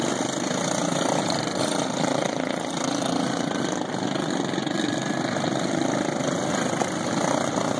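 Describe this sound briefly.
A pack of racing lawn mowers running steadily around the track, their factory-stock single-cylinder engines governed to 3650 rpm, swelling and fading a little in level.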